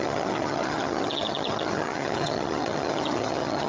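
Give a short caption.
Outdoor background ambience: a steady low rush of noise, with faint, short, high chirps from small birds several times.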